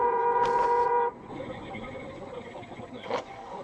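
A car horn sounding one steady blast of about a second and a quarter, with two pitches, at a car cutting in close. It is followed by quieter road and engine noise heard from inside the car as it slows.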